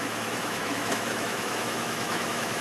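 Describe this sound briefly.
Car engine running steadily at about idle in fourth gear, turning the driveshaft, differential and rear wheels raised off the ground: an even, low hum.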